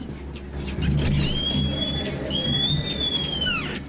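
Two long, high whistled tones, each held about a second, the second one gliding down as it ends.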